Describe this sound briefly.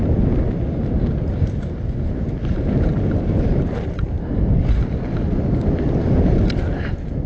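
Mountain bike riding down a dirt jump trail: a loud, steady rumble of wind on the microphone and tyres on packed dirt, with scattered clicks and rattles from the bike.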